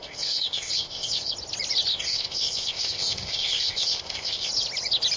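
Many sparrows chirping in a dense, continuous chatter of quick, overlapping chirps.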